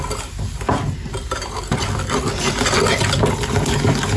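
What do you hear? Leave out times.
Wire whisk stirring a thick cake batter in a glass bowl, with irregular scraping and clinks of the metal wires against the glass.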